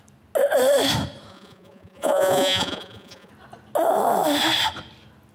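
A woman acting out a baby gagging and retching on food it dislikes, with three loud choking retches about a second and a half apart.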